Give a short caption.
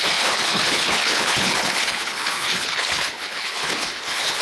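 Crumpled brown packing paper rustling and crinkling as long lengths of it are pulled out of a cardboard box.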